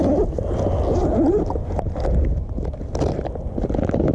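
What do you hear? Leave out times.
Wind buffeting the microphone in a heavy low rumble, with the rustle and a few clicks of a fabric tackle bag being handled and a clear plastic zippered lure pouch pulled out of it.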